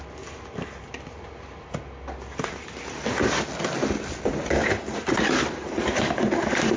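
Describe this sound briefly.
Handling noise from vacuum-sealed plastic steak packs and cardboard boxes: plastic crinkling and cardboard rustling, scraping and knocking.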